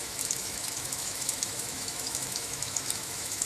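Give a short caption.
Köfte ground-meat patties frying in hot oil in a nonstick pan: a steady sizzle with dense fine crackling spatter.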